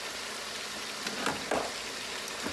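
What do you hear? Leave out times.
About five sharp knocks and clatters.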